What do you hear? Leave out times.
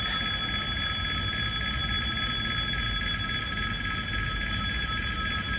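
Railway pedestrian-crossing warning signal ringing steadily, several high pitches at once, over a low outdoor rumble.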